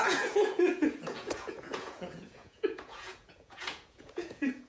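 People laughing and talking over one another, with a few sharp clicks in between.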